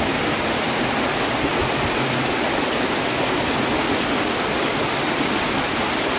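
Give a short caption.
Steady rush of a rocky forest stream.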